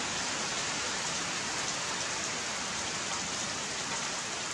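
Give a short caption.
Steady, even hiss of heavy rain.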